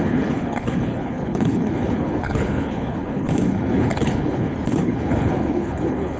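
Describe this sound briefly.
Aerial fireworks shells bursting overhead: about nine sharp bangs at uneven intervals over a steady rumbling background.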